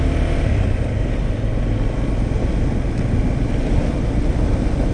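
KTM 390 Adventure motorcycle's single-cylinder engine running steadily.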